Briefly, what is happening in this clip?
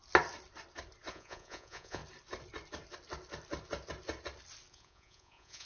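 Chef's knife mincing garlic on a wooden cutting board: a few single cuts.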